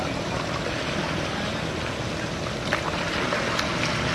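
Boat engines running steadily, with water rushing along the hulls.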